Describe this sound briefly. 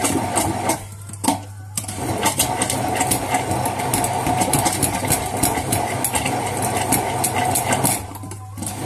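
Electric stick blender running in a glass jug, blending scoops of ice cream into a frothy drink, with a few brief pauses.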